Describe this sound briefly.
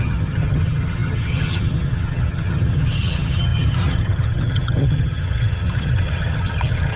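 Steady low rumble of wind and tyre noise on a bike-mounted camera riding on a bitumen road.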